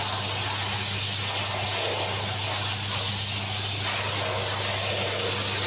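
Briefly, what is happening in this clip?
Handheld bidet sprayer hissing as it sprays water onto a wet tiled floor, with a string mop swishing over the tiles.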